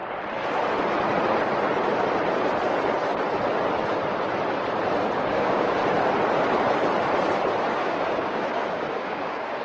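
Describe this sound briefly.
Sea surf rushing.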